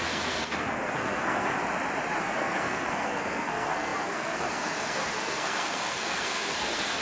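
Sea surf: small waves breaking and washing up onto the sand in a steady noise.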